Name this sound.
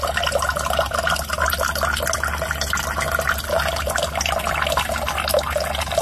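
water dispenser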